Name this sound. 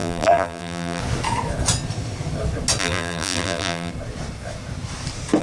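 grill grate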